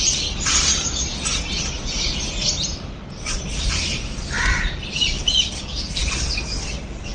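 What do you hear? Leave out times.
Birds chirping and calling, many short high chirps coming and going, over a steady low outdoor rumble.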